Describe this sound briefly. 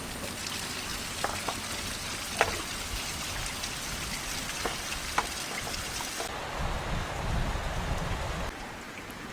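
Steady hiss of crayfish and chili peppers cooking on a bamboo rack in a large wok over a wood fire.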